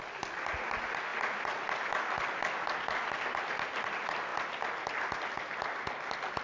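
Audience applauding, with one pair of hands clapping close by, sharp and even at about four claps a second. The applause starts just after the opening and fades near the end.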